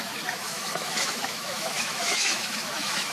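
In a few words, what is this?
ambience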